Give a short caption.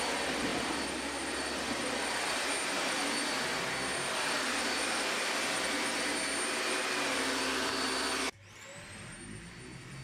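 Dyson Animal Ball 2 upright vacuum cleaner running on carpet: a loud, steady rush of air with a high motor whine.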